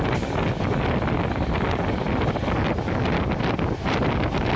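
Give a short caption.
Passenger train running, heard as a loud, steady rush of running noise with wind buffeting the microphone.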